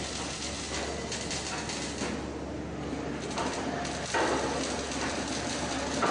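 Robotic arc-welding torch welding a steel scaffolding plank: a steady, noisy arc sound, louder in two stretches in the second half.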